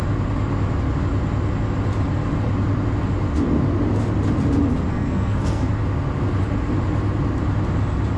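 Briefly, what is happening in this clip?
A diesel railcar running along the line, heard from inside the driver's cab as a steady engine and rail drone with a low hum.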